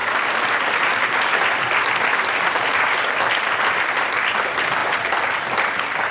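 Audience applauding: many hands clapping in a dense, steady patter, easing off slightly near the end.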